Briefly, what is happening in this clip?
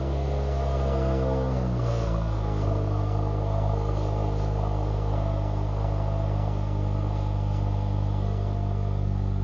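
2016 Subaru WRX's turbocharged flat-four starting up through a Nameless Performance resonated midpipe and axle-back muffler delete.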